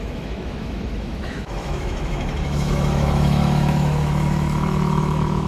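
Road traffic, with a motor vehicle's engine humming steadily and growing louder about two and a half seconds in.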